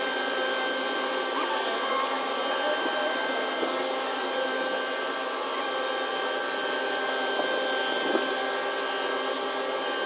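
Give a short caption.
A steady mechanical hum with several fixed whining tones, with a few light clicks now and then.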